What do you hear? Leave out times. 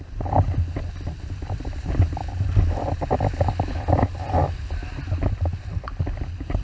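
Wind buffeting the microphone of a camera on a planing windsurf board, with water spray hissing and chop slapping the board in many sharp hits.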